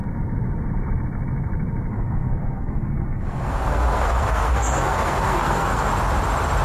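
Steady outdoor ambience of low rumble and hiss. After a cut about three and a half seconds in it opens into a brighter, fuller hiss, with one short high chirp about a second later.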